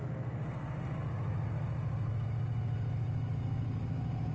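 Direct Rail Services locomotive pair (Class 88 88003 with Class 68 68034) pulling away from the platform: a heavy diesel engine runs with a steady low drone, growing slightly louder.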